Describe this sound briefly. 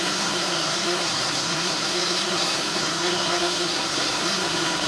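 A 60 hp Baldor electric motor driving a Travaini liquid ring vacuum pump on a dual phase extraction unit, running steadily at about 16 inches of mercury vacuum. The sound is a loud, constant drone: a steady hum with a few fixed tones over a rushing noise.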